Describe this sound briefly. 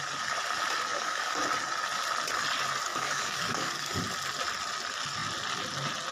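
Chicken pieces and onion sizzling in hot oil in a wok, with a spatula stirring and knocking against the pan in several sharp clicks.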